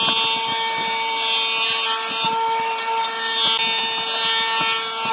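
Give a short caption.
Jointer running with a steady high whine from its spinning cutterhead, while a board is fed across it. The knives cut in repeated spells of loud hissing as the wood passes over them.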